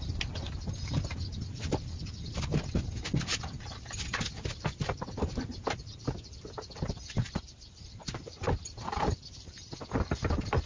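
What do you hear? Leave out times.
Scattered, irregular knocks, taps and clicks of hand work on cabinet parts and tools.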